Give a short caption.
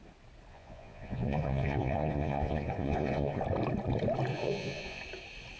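Scuba diver breathing through a regulator underwater.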